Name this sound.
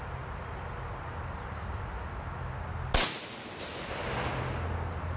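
rifle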